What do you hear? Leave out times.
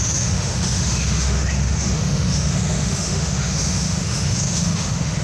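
Outdoor ambience: a steady low rumble with a series of short, high-pitched chirps over it that rise or fall quickly.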